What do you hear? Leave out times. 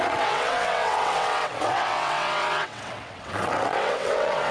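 Off-road race buggy's engine revving hard on full throttle, its pitch rising and falling.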